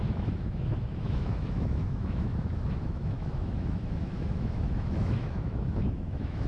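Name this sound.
wind noise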